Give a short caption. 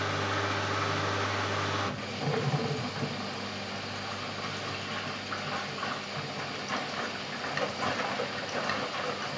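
Bosch WAQ283S1GB front-loading washing machine mid-cycle.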